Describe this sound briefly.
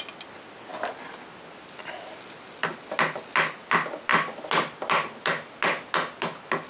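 Sharp metal-on-metal clicks and taps as hold-down clamps and parallels are seated and tightened in a metal shaper's vise.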